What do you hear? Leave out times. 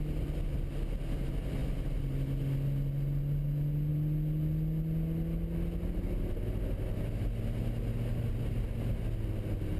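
Nissan 300ZX Z32's twin-turbo V6 heard from inside the cabin, driving hard on track. Its revs climb and fall back several times over a steady rush of road and tyre noise.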